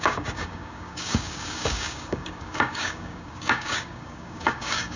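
Kitchen knife slicing a yellow bell pepper on a wooden cutting board: about four sharp knocks of the blade hitting the board, irregularly spaced, with fainter cuts and a short hiss of slicing between them.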